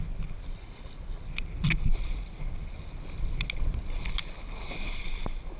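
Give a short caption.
Water sloshing and lapping against a GoPro riding at the water's surface, with wind rumble on the microphone. A few sharp knocks cut through.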